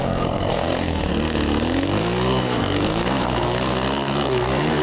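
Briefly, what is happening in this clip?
Honda CRF 230F's single-cylinder four-stroke engine under way on a sandy trail, revving up and down again and again as the rider works the throttle and shifts gears.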